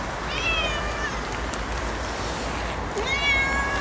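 Siamese cat meowing twice: a short high meow about half a second in, slightly falling, and a second one near the end.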